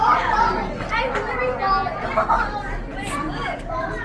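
Overlapping chatter of a crowd of visitors, with children's voices among them and no single clear speaker.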